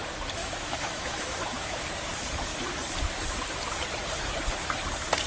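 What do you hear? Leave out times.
Shallow stream running over rocks, a steady, even rush of water, with a few faint clicks.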